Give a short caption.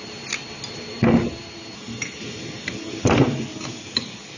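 Metal parts and tools of a stud welding gun being handled during disassembly, while the support bars and brass stud chuck are taken off: a series of clicks and clunks.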